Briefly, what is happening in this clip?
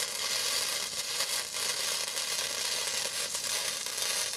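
Flux-core MIG welding arc from a Thermal Arc Fabricator 181i, crackling and spitting steadily as beads are run along a ductwork seam.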